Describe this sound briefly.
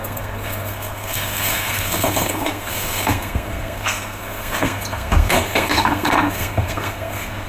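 Kitchen handling noises: scattered clicks and light knocks of cookware and the phone holder.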